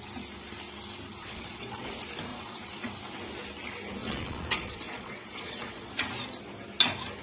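A puffed bhatura deep-frying in hot oil, sizzling steadily, with a few sharp clicks of a metal slotted skimmer against the pan as it presses and turns the bread, the loudest about six and a half seconds in.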